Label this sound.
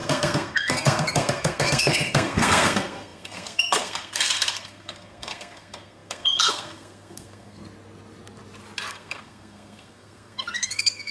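vending machine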